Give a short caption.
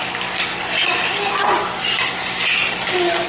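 Small metal cake-decorating tools clinking and tapping as they are handled.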